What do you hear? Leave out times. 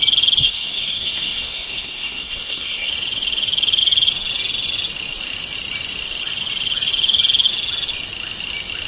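Night chorus of calling insects.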